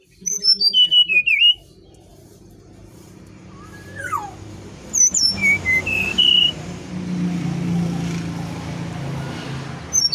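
Brown-chested jungle flycatcher singing: three short phrases of clear whistled notes that step down in pitch, about half a second in, around five and a half seconds in, and again near the end. A low steady hum runs underneath, swelling in the middle.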